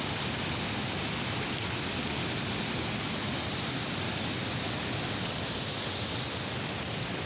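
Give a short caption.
A muddy river in flood pouring over a wide rocky waterfall and churning over boulders: a loud, steady rush of water.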